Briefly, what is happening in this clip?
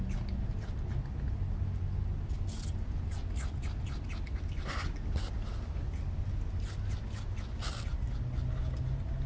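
Common brushtail possum chewing food held in its paws: quiet, irregular crisp clicks and crunches.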